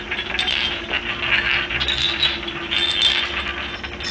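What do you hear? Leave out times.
Seashells on a tiled floor played as percussion, tapped by hand in a quick, irregular stream of bright clicks and clinks, with louder clusters now and then.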